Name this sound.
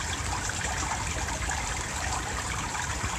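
stream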